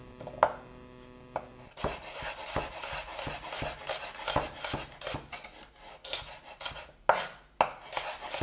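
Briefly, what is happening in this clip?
Chef's knife slicing an onion on a wooden cutting board: a few separate knocks of the blade on the board.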